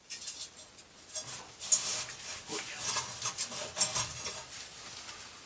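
Paper flour sack rustling and crumpling in irregular bursts as it is pulled off the end of a metal flue pipe and bunched closed around a trapped bird.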